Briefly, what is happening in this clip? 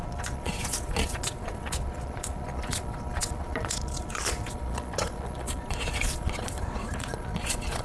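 Close-miked chewing and lip-smacking of hand-eaten rice and curry, with many sharp wet mouth clicks scattered throughout. A steady low hum runs underneath.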